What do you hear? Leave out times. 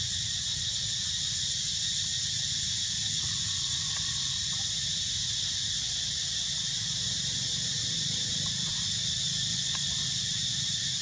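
Steady, shrill drone of an insect chorus, with a low steady hum beneath it, unchanging throughout.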